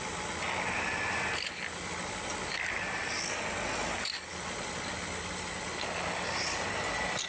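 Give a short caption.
Belt-driven wood lathe running steadily while a hand presses on the spinning wooden rod, giving a rough rubbing and scraping over the machine's hum.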